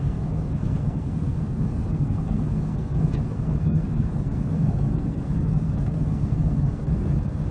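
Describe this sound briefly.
Steady low drone of a truck on the move, heard from inside the cab: engine and road noise holding an even pitch throughout.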